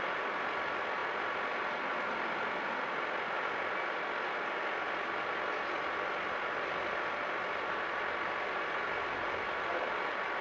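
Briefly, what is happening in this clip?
Milling machine running steadily while cutting teeth in a steel pinion blank.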